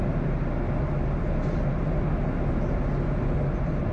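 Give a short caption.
Cabin noise of a Boeing 737-800 in flight, from a window seat beside the CFM56-7B engine: a steady rush of air and engine drone with a low hum underneath, unchanging throughout, as the jet descends.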